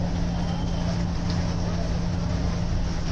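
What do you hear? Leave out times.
Steady loud drone inside a double-decker bus cabin, with a constant low hum over a rumble: the bus's engine and cabin air conditioning running.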